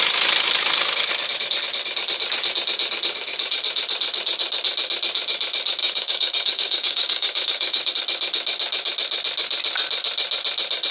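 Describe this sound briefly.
Small homemade oscillating (wobbler) engine running on compressed air.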